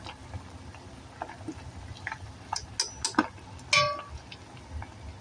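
Chicken pieces frying in hot oil in a pot: a steady sizzle with scattered sharp crackles and pops, the loudest about two and a half and three and a half seconds in.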